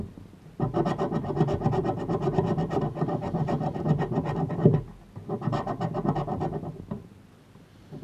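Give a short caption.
A scratch-off lottery ticket being scraped with a small flat tool on a wooden table.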